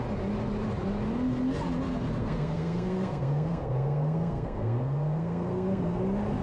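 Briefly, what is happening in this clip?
Toyota GT86's engine heard from inside the cabin, revving up and down over and over as the car is driven hard through gear changes.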